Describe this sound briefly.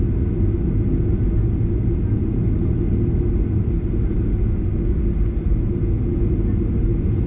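Steady low rumble inside the cabin of a Boeing 737-800 taxiing after landing, its CFM56 engines at taxi idle.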